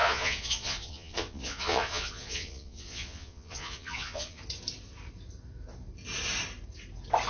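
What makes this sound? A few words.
bath water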